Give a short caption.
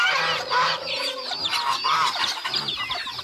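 A large mixed flock of farmyard poultry, with geese, ducks, guinea fowl and chickens, calling all at once in a continuous din of overlapping clucks and honks. The birds are hungry and waiting to be fed.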